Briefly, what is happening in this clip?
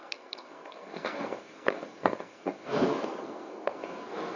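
A Finnish Spitz sniffing and crunching small dry treats off the ground.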